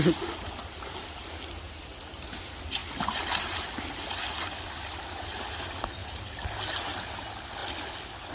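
Water splashing and sloshing as a person wades through a shallow creek pushing a bicycle, legs and wheels churning the water. A short vocal sound comes right at the start.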